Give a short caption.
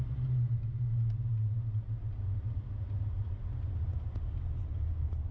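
Pickup truck driving slowly on a snowy road, heard from inside the cab.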